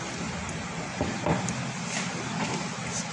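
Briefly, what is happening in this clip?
Metal spoon rapidly beating instant coffee, sugar and a little water in a ceramic mug: fast, continuous clinking and scraping against the mug, whipping the mixture toward a soft, golden paste.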